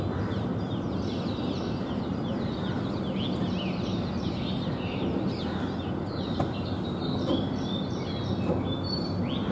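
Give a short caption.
Songbirds chirping and calling, with many short high chirps through the whole stretch, over a steady low background hum.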